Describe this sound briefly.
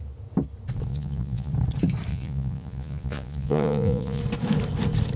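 Small clicks and scrapes of things being handled.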